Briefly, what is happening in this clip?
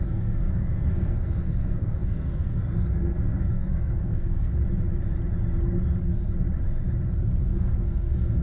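A 44-tonne articulated truck driving on an icy road.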